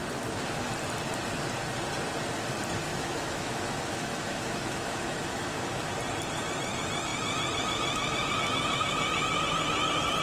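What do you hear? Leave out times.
South Western Railway electric multiple unit running along the platform and away, with high-pitched whines that come and go over its running noise.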